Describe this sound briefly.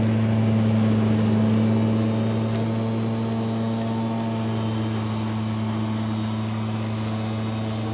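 Gas backpack leaf blower running at a steady high throttle, a constant engine drone. It grows somewhat fainter as the blower moves away.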